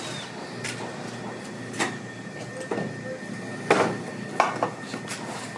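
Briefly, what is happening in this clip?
Cobbler's hammer striking a new rubber heel onto a boot's stacked heel on an iron last.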